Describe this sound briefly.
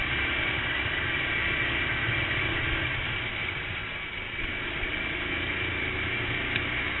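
Rally kart driving at speed on a dirt track.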